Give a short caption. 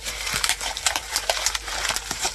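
Clear plastic wrapping crinkling and tearing as a parcel is cut and pulled open by hand.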